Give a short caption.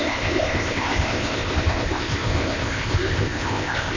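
Steady motor hum with rushing, churning water: a swimming pool's pump and jacuzzi jets running.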